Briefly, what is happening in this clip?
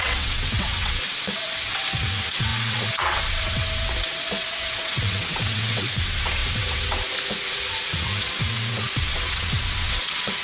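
Shrimp and vegetables sizzling steadily on a flat-top hibachi griddle, with a metal spatula clinking and scraping on the griddle now and then.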